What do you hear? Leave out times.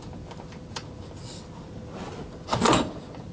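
Small hand ratchet wrench clicking as it is worked back and forth on the bolt of a cordless trimmer's guard clamp. A few separate knocks come first.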